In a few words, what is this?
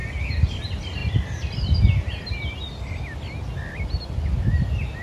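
birds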